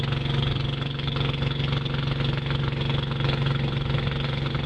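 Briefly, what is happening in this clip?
Long-tail boat's engine running at a steady speed while the boat is under way, an even drone that does not change.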